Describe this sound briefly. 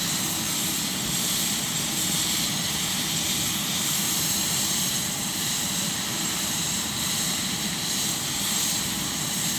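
Airbus H145 helicopter running on the ground with its main rotor turning, its twin Safran Arriel 2E turboshaft engines giving a steady high turbine whine over a low, even rotor drone.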